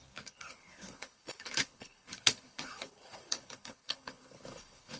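Plastic Lego bricks clicking and clattering as pieces are handled and pressed into place: an irregular scatter of short sharp clicks, the loudest about two seconds in.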